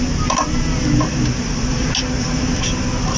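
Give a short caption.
Irregular small clicks and taps of a screwdriver working on a refrigerator inverter board and its plastic wire connectors, about eight or nine sharp ticks scattered over a faint low hum.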